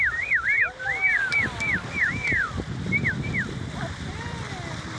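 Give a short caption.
A person whistling at dolphins.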